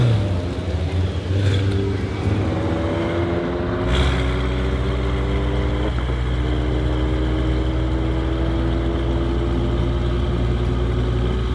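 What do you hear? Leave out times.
Mercedes-AMG E63's twin-turbo V8 idling steadily.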